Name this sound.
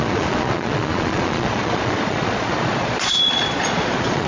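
disc golf basket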